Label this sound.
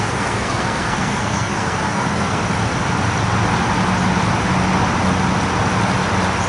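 vehicle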